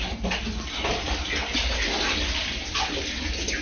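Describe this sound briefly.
Water rushing and splashing inside a twin-tub washing machine, with scattered knocks from wet clothes being handled in the spin tub.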